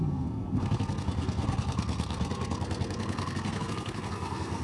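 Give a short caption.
1988 Chevrolet pickup's 305 small-block V8 revving hard as the truck drives up close.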